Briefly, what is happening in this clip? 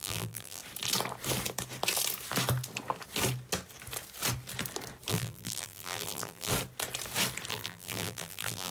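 Hands squeezing and kneading a large mass of glossy slime in a plastic tub: a dense, irregular run of wet crackles, clicks and squelches.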